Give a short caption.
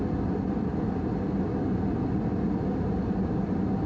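Steady cabin noise of a jet airliner in cruise, heard inside the cabin: an even, unbroken rush of engines and airflow, deepest and strongest low down, with a faint steady hum above it.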